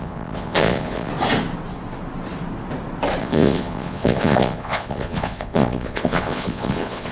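Cardboard parcel box being opened by hand: a series of sharp rips and crackles from the packing tape and cardboard flaps, loudest around three and a half to four and a half seconds in.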